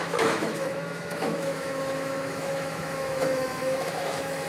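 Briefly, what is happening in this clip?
Tracked demolition excavator with a hydraulic crusher attachment running steadily with a wavering whine, tearing into a brick building's roof. Sharp cracks and crashes of breaking timber and brick come at intervals.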